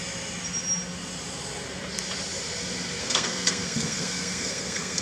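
Kobelco SK200 hydraulic excavator's diesel engine running steadily under digging load as the bucket scoops soil, with a few short clicks about halfway through.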